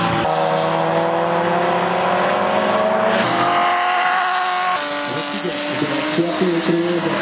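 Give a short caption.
Racing car engines revving and accelerating, the pitch climbing and dropping with gear changes, the sound changing abruptly several times from one car to the next.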